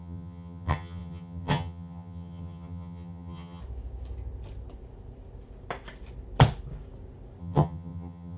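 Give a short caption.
A handful of sharp clicks and taps from hands handling things at a desk, with fainter ticks between them.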